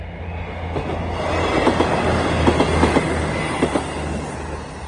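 East Midlands Railway Class 158 diesel multiple unit passing over the level crossing. The rush of the train swells and fades, with a handful of sharp clicks as its wheels cross the rail joints.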